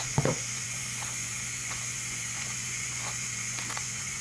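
Steady hiss of steam venting from the Ninja Foodi pressure cooker's release valve as its pressure is let off, over a low steady hum, with a few faint clicks.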